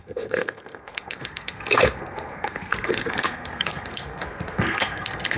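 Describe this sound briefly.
Handling noise: a dense run of sharp clicks and knocks with crinkling, rustling sounds between them. It starts abruptly after a short dead-silent stretch.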